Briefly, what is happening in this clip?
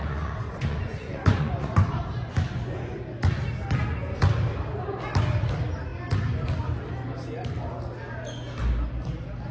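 Basketballs bouncing irregularly on a hardwood gym floor as players dribble and shoot, each bounce a sharp thud ringing in the large gym, over a murmur of voices from the bleachers.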